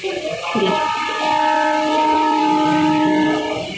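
A horn sounds one long steady blast, several pitches together, starting about a second in and lasting nearly three seconds.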